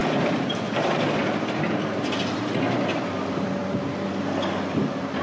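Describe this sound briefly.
Tracked hydraulic excavator's diesel engine running steadily under load, with repeated clanks, scrapes and crashes as its steel bucket handles and drops large slabs of broken concrete.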